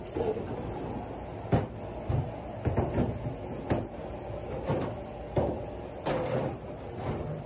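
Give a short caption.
Dish station clatter: plastic food containers, metal pans and plastic dish racks knocking and sliding on a stainless steel counter in irregular clanks over a steady rush of background noise.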